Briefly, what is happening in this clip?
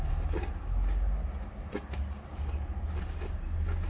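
Steady low rumble, with scattered light clicks and taps from plant pots and packaging being handled while a succulent is unwrapped.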